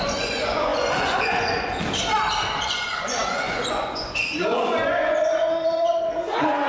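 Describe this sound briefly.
Basketball bouncing on the hardwood floor of a large gym during play, with players and bench calling and shouting throughout, the sounds echoing around the hall.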